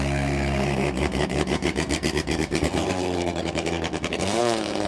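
Toyota 5K four-cylinder engine on a longtail racing boat, running hard through a straight exhaust pipe as the boat accelerates across the water. About four and a half seconds in the pitch dips briefly, then climbs again.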